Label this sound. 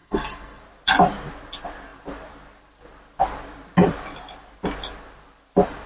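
spatula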